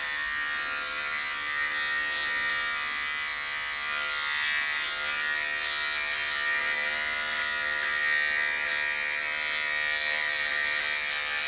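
Electric beard trimmer buzzing steadily as it is run over beard stubble on the cheek and jaw.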